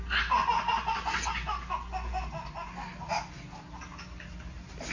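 A baby laughing in a quick run of short bursts, loudest in the first two seconds and trailing off after, with a sharp click near the end.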